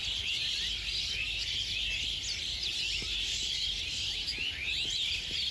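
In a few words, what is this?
bird flock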